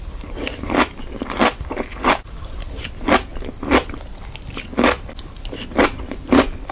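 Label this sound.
cucumber eating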